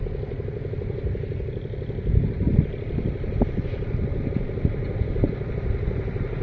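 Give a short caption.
A steady low mechanical drone, an engine running, holding one pitch throughout. A few short louder low rumbles.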